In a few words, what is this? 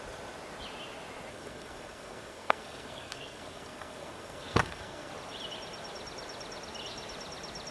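bird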